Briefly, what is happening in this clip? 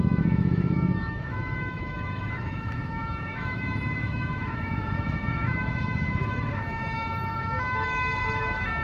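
French two-tone emergency vehicle siren, its pitch stepping back and forth between two notes and growing louder, over a low rumble of traffic.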